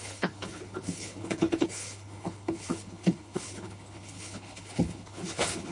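Irregular light clicks, knocks and rubbing as a wooden bowl blank is handled on a stopped wood lathe, spun by hand while a chuck key works the four-jaw chuck, over a steady low hum.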